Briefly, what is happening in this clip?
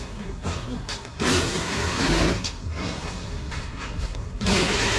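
A 2017 Cadillac Escalade's 6.2-litre V8 running: a steady low hum.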